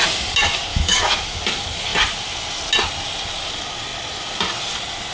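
Metal spoon stirring blueberries in a nonstick saucepan, clicking and scraping against the pan at irregular moments, fewer in the second half. A faint steady sizzle from the sauce heating on the stove runs underneath.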